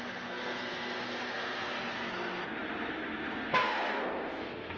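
Car driving at speed: steady engine and road noise, with a sudden louder rush about three and a half seconds in.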